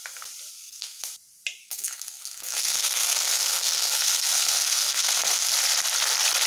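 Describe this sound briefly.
Mustard seeds crackling and popping one by one in hot oil in a wok.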